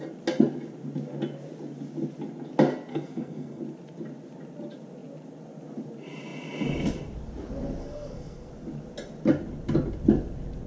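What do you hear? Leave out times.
Metal parts being handled and fitted by hand as a geared motor is mounted on a stainless-steel filter lid: scattered, irregular clicks, knocks and clinks.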